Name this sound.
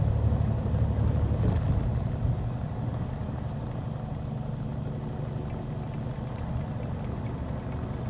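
vehicle interior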